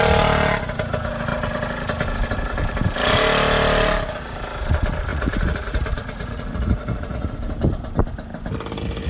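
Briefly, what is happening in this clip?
Two-stroke gas engine of a large-scale Primal RC Raminator monster truck running and revving in repeated bursts, the engine note rising and falling.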